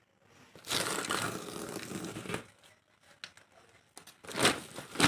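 Woven plastic fish-feed sack being pulled open by hand: a stretch of crinkling and tearing, then quieter rustling and two sharp crackles of the plastic near the end.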